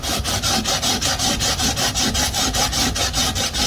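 Peeled cucumber grated on the coarse side of a stainless-steel box grater: quick, even rasping strokes, several a second, each one a wet scrape of flesh over the metal teeth.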